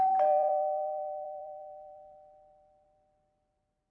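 Two-note ding-dong chime: a higher note struck, then a lower one a moment later, both ringing out and fading away over about three seconds.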